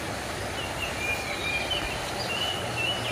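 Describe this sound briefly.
Outdoor ambience: birds calling in short whistled notes over a steady background hiss.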